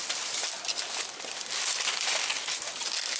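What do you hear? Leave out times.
Dry fallen leaves and stalks crackling and rustling continuously as puppies tumble, dig and play in them.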